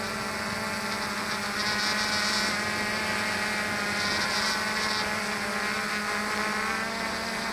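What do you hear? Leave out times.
Small drone's electric motors and propellers running in flight, recorded on board: a steady buzzing whine whose pitch shifts slightly as it manoeuvres.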